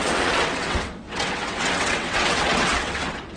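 A large plastic bag crinkling and rustling as a wreath is pulled out of it. It goes in two long stretches, with a short pause about a second in.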